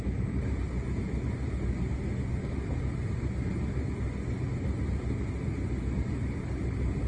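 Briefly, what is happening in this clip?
Hotpoint SUTCD97B6PM condenser tumble dryer running a shirts cycle: a steady low hum from its motor and fan as the drum turns and the shirts tumble.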